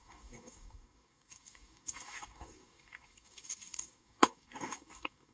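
Light sloshing and rustling as a hooked fish is drawn up through floating water hyacinth to the surface and lifted out, with one sharp knock about four and a half seconds in.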